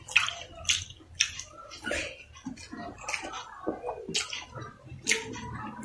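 Eating by hand: chewing, and fingers mixing rice into egg curry on a steel plate. Short, sharp clicks come about once a second.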